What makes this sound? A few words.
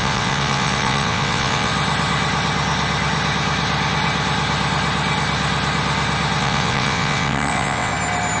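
diesel engine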